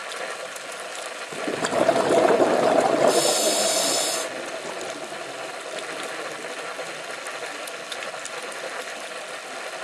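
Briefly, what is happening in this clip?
Scuba diver's breathing heard underwater through the regulator.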